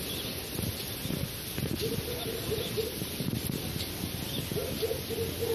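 Two dogs play-wrestling, with a few short, soft whines about one and a half and four and a half seconds in, and some soft bumps of the scuffle.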